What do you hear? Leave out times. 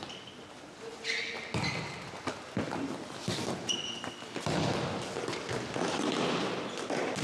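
Live futsal play on an indoor hard court: the ball is kicked and bounces on the floor again and again at irregular intervals, with players shouting to each other, all echoing in a large sports hall.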